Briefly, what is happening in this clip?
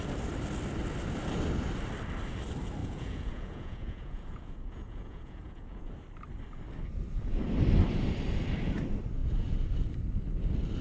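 Airflow rushing over an action camera's microphone during a paraglider flight.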